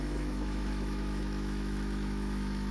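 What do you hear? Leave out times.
DeLonghi espresso machine's vibratory pump running steadily as it pushes water through the coffee to pull an espresso shot.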